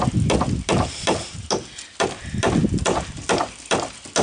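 Hammer driving U-shaped fence staples into a wooden post to fasten chicken wire: a steady run of about a dozen sharp strikes, roughly two and a half a second.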